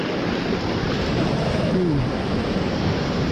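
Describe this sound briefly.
Steady rushing and churning of a fast whitewater river around an inflatable raft.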